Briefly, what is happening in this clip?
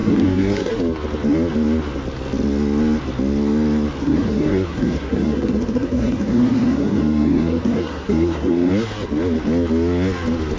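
A vehicle engine under way.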